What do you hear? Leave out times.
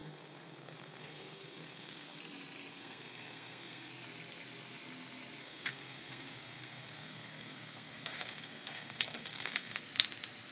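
Stuffed dough parcels deep-frying in hot oil in an iron kadai.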